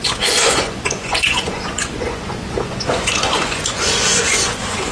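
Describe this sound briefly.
Close-miked eating: a person slurping and chewing noodles and meatballs in spicy broth, with wet mouth smacks and a metal fork clicking against ceramic bowls. Many short clicks and smacks throughout.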